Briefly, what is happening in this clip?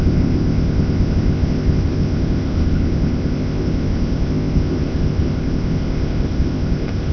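Boeing 737-800's CFM56-7B jet engines running at low thrust while taxiing, heard from inside the cabin: a steady rumble with a constant low hum.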